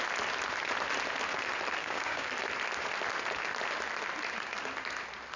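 Audience applauding, a dense patter of clapping that fades away over the last two seconds.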